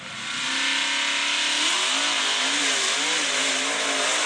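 Small grey mud truck's engine revving hard as it charges through a mud pit, the revs surging up and down again and again, under a loud rushing noise.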